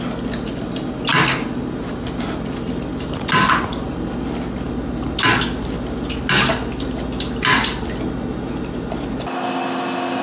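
A dog at a metal water bowl: five separate splashes of water, a second or two apart.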